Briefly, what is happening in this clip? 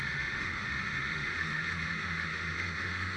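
A 500 Open outlaw kart's engine racing, heard loud from the cockpit. Its pitch rises and falls again and again as the kart accelerates and backs off through the turns of the dirt oval.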